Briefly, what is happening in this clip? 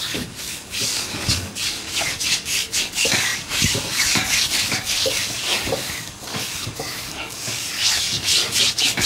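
Oiled hands rubbing a bare lower leg and foot in a massage.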